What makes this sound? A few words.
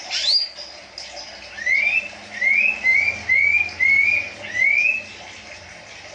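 leafbird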